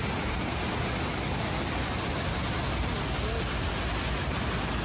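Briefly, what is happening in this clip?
Many jets of a large fountain splashing down into its basin: a steady rush of falling water.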